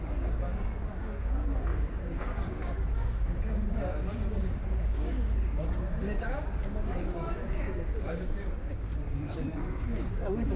Cahors, Rue du President Wilson, College Gambetta.